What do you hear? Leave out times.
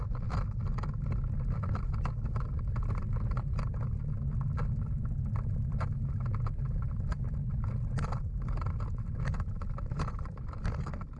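Schwinn bicycle dog trailer rolling over pavement, heard from inside: a loud, steady low rumble of the wheels and frame with frequent rattles and knocks from bumps in the road.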